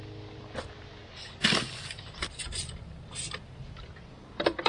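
A string of short, sharp knocks and clacks over a low, steady hum: one loud knock about one and a half seconds in, a few more a second later, and a quick cluster near the end.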